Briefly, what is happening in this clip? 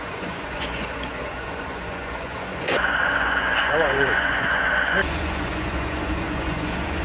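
Electric hoist running under load as a quarter-ton granite blank is lifted, over a steady workshop din; it is louder.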